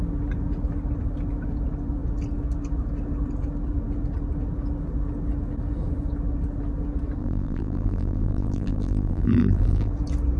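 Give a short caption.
A person chewing a bite of a crispy fried chicken sandwich with mouth closed.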